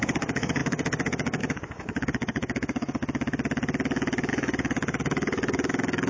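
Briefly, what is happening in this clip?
Honda TRX700XX sport quad's single-cylinder four-stroke engine running on the trail under changing throttle, its pitch rising and falling.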